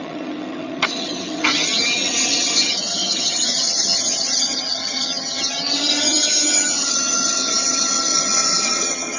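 Freshly rewound 775-size 12 V brushed DC motor powered from a battery: a click as the wires touch the terminals, then the motor starts up almost at once and runs free at full speed with a steady high whine.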